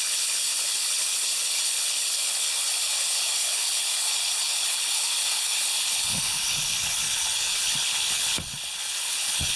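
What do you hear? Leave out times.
Drain valve on a wheelbarrow air compressor's pressurised tank blowing down, with a loud, steady hiss of escaping compressed air carrying out oily water that has collected in the tank.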